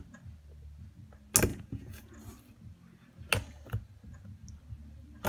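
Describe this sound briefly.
Sticky slime being poked and pressed by hand on a tabletop: about six sharp clicks and taps.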